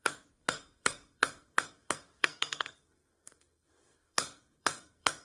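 Hand hammer striking red-hot steel on an anvil in a steady rhythm, about three blows a second, bending a leg of a short bar out of the way. Near the middle come a quick flurry of lighter ringing taps, then a pause of about a second and a half before four more blows.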